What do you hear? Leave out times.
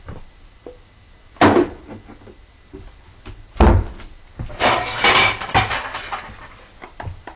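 Dishes being handled and washed: scattered light knocks and clinks.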